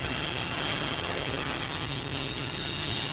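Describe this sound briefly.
Busy street traffic: a steady rumble of passing motor vehicles.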